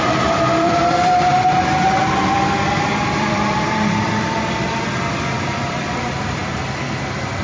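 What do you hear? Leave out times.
Sydney Trains M set electric train pulling away, its traction motors whining in several tones that rise steadily in pitch as it gathers speed, over a low running rumble.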